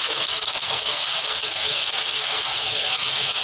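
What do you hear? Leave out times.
Batter-coated potato fingers deep-frying in hot oil in a kadhai, refried to crisp them.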